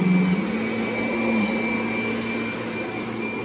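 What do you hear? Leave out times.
Kirby Sentria upright vacuum cleaner running over shag carpet: a steady motor hum with a high whine on top, the hum dipping briefly in pitch a few times.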